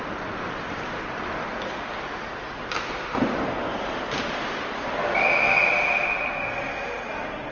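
Ice hockey rink sounds: a few sharp knocks of sticks and puck, then a referee's whistle blown in one long blast that fades out, over steady rink noise.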